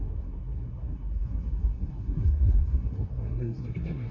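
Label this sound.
car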